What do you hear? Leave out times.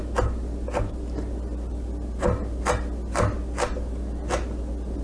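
Chef's knife slicing a celery stalk on a wooden cutting board: about a dozen light, uneven taps of the blade on the board.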